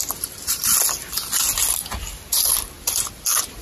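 Potato chips crunching and crackling as they are crushed by hand and crumbled onto a chili cheese dog, in several irregular bursts, the strongest about a second in and near the end.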